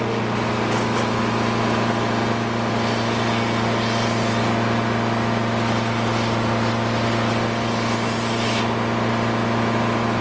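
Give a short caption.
Engine-driven circular sawmill running: a steady engine drone throughout.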